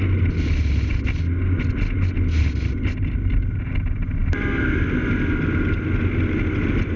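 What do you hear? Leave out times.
Piaggio X9 Evo maxi-scooter's engine running under way, with the rush of wind and road noise. The engine note rises and falls as speed changes.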